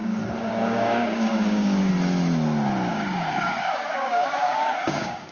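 A Ferrari 308 rally car's V8 engine runs hard, its note held and then falling over about two seconds. Its tyres then skid and squeal on wet tarmac as the car slides sideways, with a sharp knock near the end.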